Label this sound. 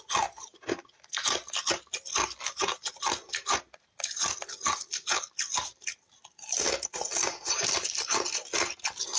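ice chewing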